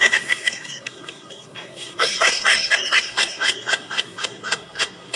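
High-pitched giggling laughter in two bouts: a quick burst at the start, then a longer run of rapid ha-ha pulses from about one and a half seconds in that slows down and fades near the end.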